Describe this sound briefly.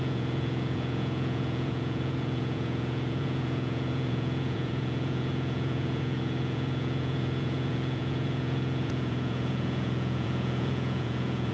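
Passenger airplane cabin in flight: a steady engine drone with a strong low hum.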